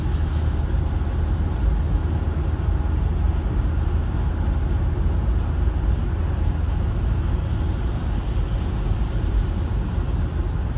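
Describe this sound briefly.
Steady engine drone and tyre-on-road noise heard inside a car's cabin at motorway speed.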